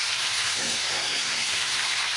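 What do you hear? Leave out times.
Quail frying in hot oil, a steady sizzle and crackle.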